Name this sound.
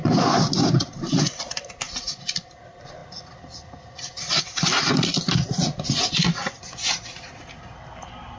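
paper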